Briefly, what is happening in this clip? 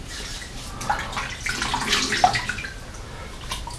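Water splashing in irregular handfuls as a face is rinsed over a bathroom sink after a straight-razor pass.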